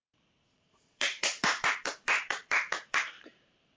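A single person clapping about ten times in a quick, even rhythm, starting about a second in: applause at the end of a talk.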